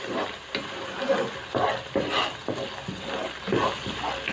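Spatula stirring thick chili sambal in a pot, with irregular scrapes and taps against the pan while the paste sizzles lightly as it is sautéed.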